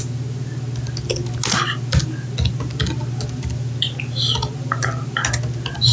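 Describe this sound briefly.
Computer keyboard being typed on: irregular key clicks at an uneven pace, over a steady low hum.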